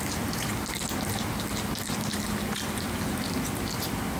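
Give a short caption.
Virginia opossum chewing and biting into a rotisserie chicken, giving many quick, irregular wet clicks and smacks over a steady low background hum.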